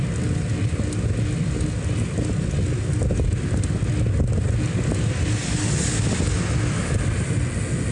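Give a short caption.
Steady low rumble of wind and road noise on a phone microphone riding through city traffic.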